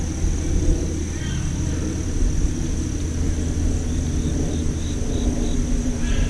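Outdoor field ambience: a steady low rumble with a continuous high-pitched drone over it and a short run of faint chirps about halfway through. A low engine-like hum grows in near the end.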